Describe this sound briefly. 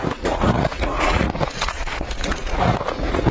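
Freezer frost being bitten and chewed, a dense, irregular run of loud crunches close to a clip-on microphone.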